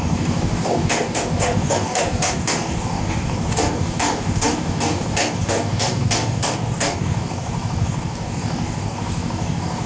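Yamaha Mio J scooter's fuel-injected single-cylinder engine idling steadily, with two runs of rapid sharp clicks, about five a second, from about a half to two and a half seconds in and again from three and a half to six and a half seconds in.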